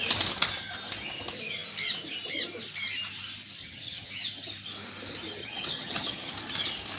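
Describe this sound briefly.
Domestic pigeons flapping their wings as they fly up to and around a perch, with several sharp claps, while the flock chirps and coos.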